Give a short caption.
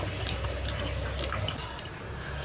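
Close-up chewing and small wet mouth clicks of someone eating fried chicken and rice by hand, over a steady low hum.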